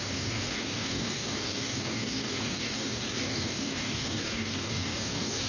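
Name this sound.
water tap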